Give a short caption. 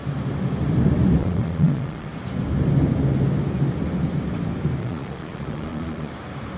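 Rolling thunder rumbling over steady rain.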